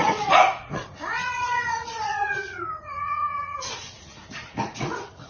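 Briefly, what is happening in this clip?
Cats yowling at each other in a standoff: long drawn-out wailing calls that slide down in pitch, several in a row.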